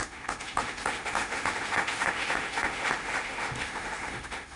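Audience applauding, the clapping thinning out and fading in the last second or so.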